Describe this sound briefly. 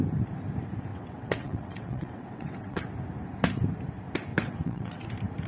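Computer keyboard keystrokes: irregular sharp clicks, some in quick pairs, as short lines of code are typed, over a steady low room hum.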